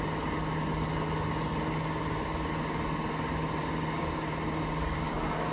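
An engine idling steadily: a constant hum over a low rumble.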